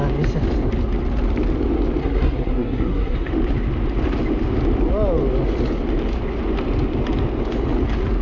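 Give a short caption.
Steady wind buffeting and road rumble on an action camera's microphone while riding an e-bike along a paved path.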